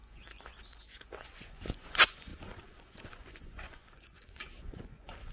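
Footsteps of a walker on a dirt path. About two seconds in there is one loud, sharp click, just after a fainter one.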